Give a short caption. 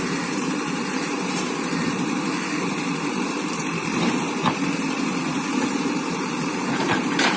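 JCB 3DX backhoe loader's diesel engine running steadily while the backhoe arm and bucket work the ground.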